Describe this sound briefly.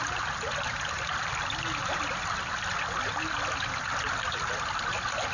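Shallow stream running over a pebble bed: a steady trickling babble full of small splashing ticks.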